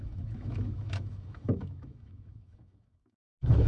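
Low rumble aboard a small fishing boat, with a few sharp knocks. It fades out to silence about three seconds in, then cuts back in louder half a second later.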